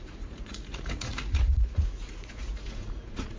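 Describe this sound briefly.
Folded paper sheets being handled and unfolded, crackling and rustling in quick short ticks.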